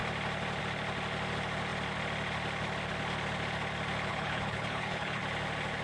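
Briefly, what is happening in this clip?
Yanmar diesel engine of a Wood-Mizer LT40 Wide sawmill running steadily, freshly started after an oil change.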